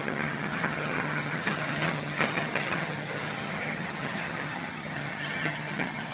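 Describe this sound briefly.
Train of flatcars loaded with old railway ties rolling past on the rails.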